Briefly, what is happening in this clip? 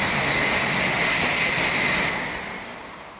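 High-speed train running at speed.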